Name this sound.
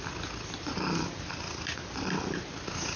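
cat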